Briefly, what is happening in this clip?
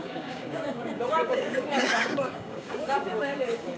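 Speech only: people talking and chattering.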